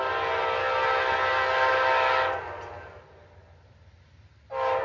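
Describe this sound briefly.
Amtrak locomotive air horn sounding a chord from an approaching train.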